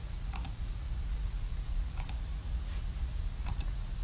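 Computer mouse clicks: three quick pairs of ticks about a second and a half apart, over a low steady hum.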